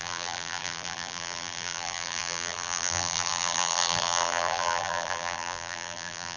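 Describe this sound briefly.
Toy trains running on plastic track, their small motors and gears whirring with wheel rattle.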